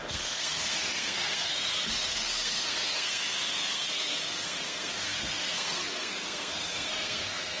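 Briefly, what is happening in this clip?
Canister vacuum cleaner running.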